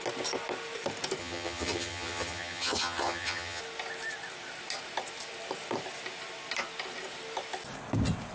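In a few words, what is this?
hand tools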